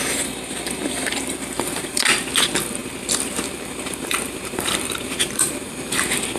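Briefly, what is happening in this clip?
Scattered small clicks, taps and crinkles of eating and handling.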